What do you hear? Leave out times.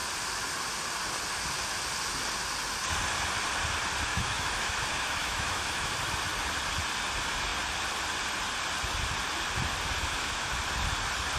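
Steady rush of water falling and splashing from fountains into a basin.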